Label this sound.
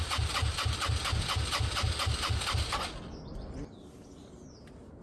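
scooter engine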